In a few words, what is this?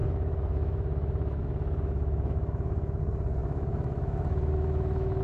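outboard motor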